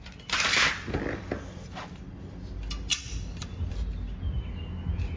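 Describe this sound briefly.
Metal-backed brake pad being handled and slid into a Brembo six-piston brake caliper.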